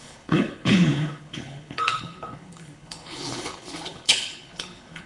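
Close-up eating sounds as a mussel is eaten from its shell: wet mouth noises, a low hummed 'mm' that falls and then holds, and a sharp click about four seconds in.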